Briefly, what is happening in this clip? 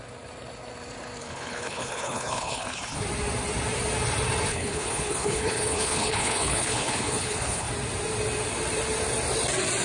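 Children's electric mini motorbike running, its electric motor giving a steady whine that shifts pitch as the speed changes.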